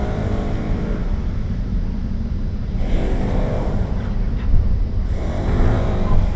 Ascolto il tuo cuore, città. I listen to your heart, city. Several chapters **SCROLL DOWN FOR ALL RECORDINGS** - Morning Autumn terrace in A-flat in the time of COVID19 Soundscape
"Morning Autumn terrace in A-flat in the time of COVID19" Soundscape
Chapter CXLI of Ascolto il tuo cuore, città. I listen to your heart, city
Thursday November 12th, 2020. Fixed position on an internal terrace at San Salvario district Turin, sixth day of new restrictive disposition due to the epidemic of COVID19.
Start at 10:30 a.m. end at 10:52 a.m. duration of recording 22'06''